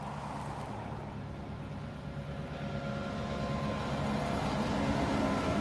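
Vintage streamlined diesel-electric locomotive passing close by at speed, its engine drone growing louder as it approaches and goes by, followed by the rumble of its heritage passenger carriages rolling over the rails.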